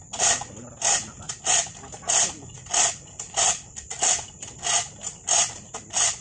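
Hand-operated cable come-along (kotrek) being pumped under load: a regular ratcheting clack about every two-thirds of a second as the lever works the taut cable. A thin steady high tone runs underneath.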